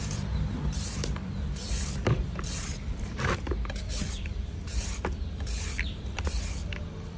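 Metal vegetable peeler scraping strips off a raw carrot in short repeated strokes, about one a second, with one sharp click a little over two seconds in.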